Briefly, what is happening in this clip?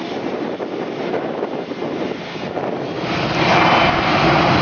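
Bombardier Challenger 650 business jet's twin GE CF34 turbofans at takeoff thrust.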